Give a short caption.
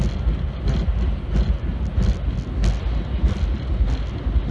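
Vintage R1/9 subway car running through a tunnel.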